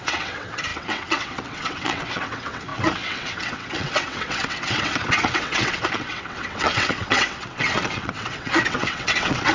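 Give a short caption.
Bicycle rattling and clicking as it rolls along a concrete sidewalk, irregular knocks from the bumps and slab joints over a steady rush of tyre and wind noise.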